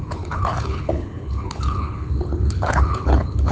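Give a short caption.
Metal spoon stirring and scraping a thick, wet paste of cooked sago pearls in a metal bowl, in quick rhythmic strokes with brief pauses.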